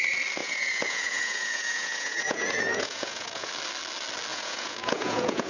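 Fireworks display: a long high whistle lasting about three seconds, with scattered bangs and crackles around it. The crackling thickens into a dense rapid crackle near the end.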